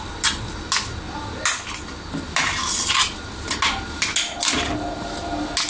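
Metal spoon scraping and clinking against a stainless steel bowl, about a dozen short irregular clinks and scrapes, as a crushed coconut mixture is scooped out into a pot.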